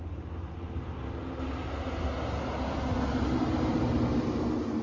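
Coal truck, a tractor-trailer, passing on the road: engine drone and tyre noise growing louder to a peak about four seconds in, then falling away suddenly near the end.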